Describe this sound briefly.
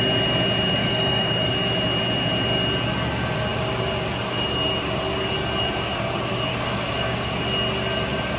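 Haas ST-20Y CNC turning center running under a steady hum of machinery.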